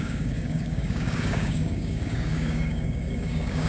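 Small surf washing onto a sandy beach, with wind rumbling steadily on the microphone.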